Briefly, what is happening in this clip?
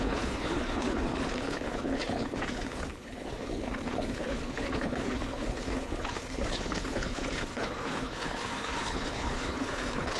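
Electric mountain bike riding a dirt trail: tyres rolling over the ground with a low rumble, a steady low hum, and scattered clicks and rattles from the bike.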